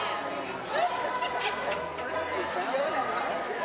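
Crowd chatter: many people in an audience talking at once, overlapping voices with no single speaker standing out.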